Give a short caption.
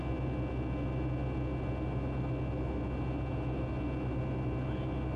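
Boeing 757-200's Pratt & Whitney PW2000 turbofan running at climb power, heard inside the cabin. A loud, steady drone with several steady whining tones over it.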